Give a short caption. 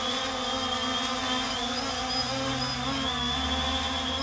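DJI Phantom 3 Standard quadcopter in flight on carbon fiber propellers: a steady, multi-pitched motor and prop whine.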